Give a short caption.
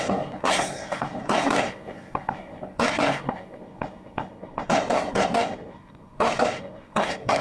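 Rapid handgun fire from a competitor shooting a practical pistol stage.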